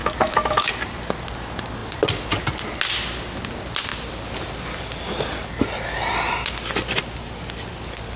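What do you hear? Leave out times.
An axe chopping wood.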